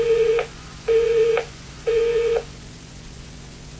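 Telephone busy tone: three steady beeps, each about half a second long and coming about once a second. It signals the call hanging up at the end of a recorded phone message.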